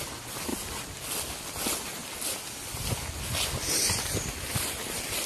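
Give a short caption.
Footsteps of someone walking through long grass.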